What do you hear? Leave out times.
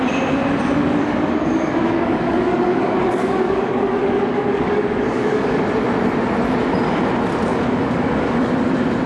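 Metro train pulling out of the station, its traction motors whining and rising in pitch as it accelerates into the tunnel.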